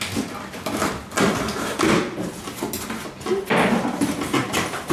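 Packing tape on a cardboard box being cut with scissors and the flaps pulled open: a handful of sharp rips and cardboard scrapes, the loudest about two seconds in.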